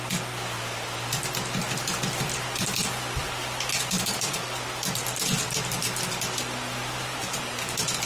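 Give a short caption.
FrogPad one-handed keyboard's keys clicking under quick one-handed typing, in rapid runs of keystrokes broken by short pauses. A low steady hum runs underneath.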